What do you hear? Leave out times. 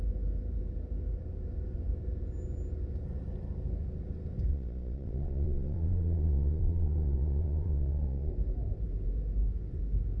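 Steady low rumble of car engine and road noise heard from inside a moving car.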